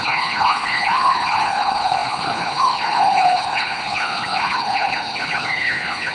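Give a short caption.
Tropical forest soundscape: a steady high-pitched drone and fast chirring underneath.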